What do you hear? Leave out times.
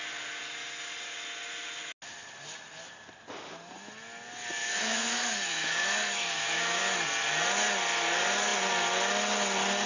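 Ski-Doo MX Z snowmobile engine running hard, its pitch wavering up and down as the throttle is worked through wheelies.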